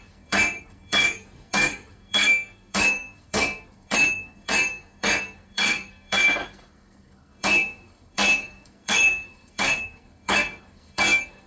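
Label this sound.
hammer and anvil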